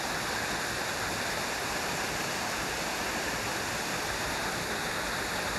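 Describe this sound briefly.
Water pouring steadily out of a pond's outflow drain through an ice-fringed concrete culvert: an even, unbroken rush.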